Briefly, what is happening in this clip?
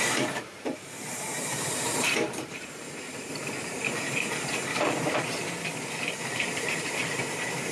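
Model railway train running along the track: a steady whirring hiss from its motor and wheels that swells and fades as it goes, with a few sharp clicks along the way.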